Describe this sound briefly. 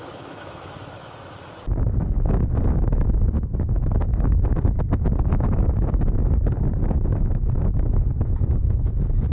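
Helicopter rotor noise mixed with wind buffeting the microphone.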